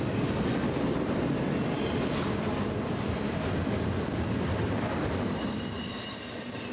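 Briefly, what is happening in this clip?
Double-stack intermodal freight train rolling past close by: a steady rumble of steel wheels on the rails.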